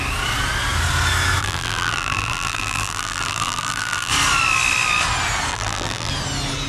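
Power sander working the bare aluminium mast of a sailboat: a steady sanding hiss with a motor whine that wavers in pitch as the pressure changes. The whine stops about four and a half seconds in, and a few faint falling tones follow.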